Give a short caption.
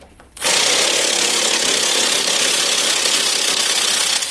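Cordless drill spinning a socket on a long extension to back out a bolt, in two runs.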